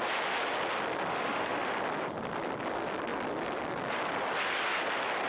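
Airflow rushing over the onboard camera microphone of an RC Duo Discus scale glider in flight. The noise is a steady loud rush that swells twice, with no motor heard.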